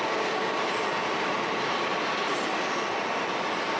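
Electric trains running over the station tracks: a steady noise of wheels on rails, with a faint steady whine.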